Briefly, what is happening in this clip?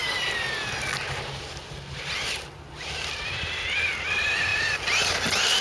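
Electric RC truggy with a Tenshock X812L brushless motor on a 2S+2S lipo pack, its motor whining as the throttle is worked hard. The pitch rises and falls over several passes, mixed with tyre noise on loose gravel.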